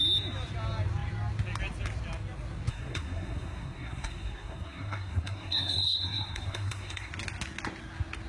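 Outdoor background of low rumble and indistinct distant voices, broken by two short high-pitched tones about six seconds apart and a single sharp smack near the end.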